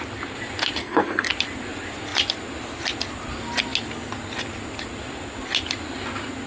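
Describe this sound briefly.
Irregular short, sharp clicks and snaps with light rustling as the dry root mass of an uprooted kimeng bonsai is handled and trimmed.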